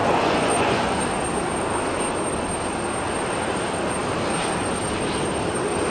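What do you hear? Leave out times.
Boeing 737-800's CFM56 jet engines running steadily at idle, a continuous rush with a thin high whine.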